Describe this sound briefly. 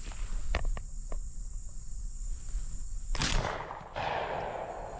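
Shotgun shots fired at doves.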